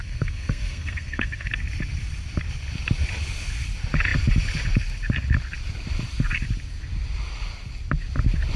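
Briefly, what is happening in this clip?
Snowboard sliding over hard-packed snow: a steady scraping rumble, with louder hissing scrapes as the edge bites on turns and many small knocks and clicks.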